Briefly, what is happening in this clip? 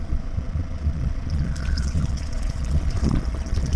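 Motorhome engine running low and steady, heard from inside the cab.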